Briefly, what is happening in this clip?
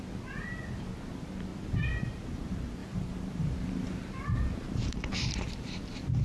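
Domestic cat giving short, high mews, four of them spread out.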